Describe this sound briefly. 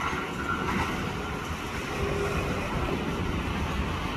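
Electric commuter train, a JR 205 series KRL set, running along the station track: a steady rumble.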